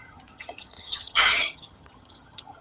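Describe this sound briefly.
Children chewing and biting into bread rolls stuffed with pancit canton noodles and boiled egg, picked up close on a clip-on microphone: a run of small mouth clicks and smacks.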